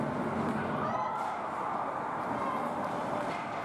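Indoor ice rink during hockey play: a steady rumble of rink noise with skates cutting on the ice and faint distant voices.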